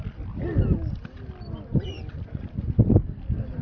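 A mute swan being caught and lifted by hand: a few heavy wing-beat thumps, the strongest about three seconds in, and brief calls from the swan.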